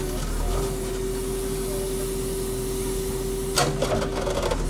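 JCB backhoe loader running while its backhoe arm digs, a steady engine and hydraulic hum with a constant whine. About four seconds in, a single sharp knock.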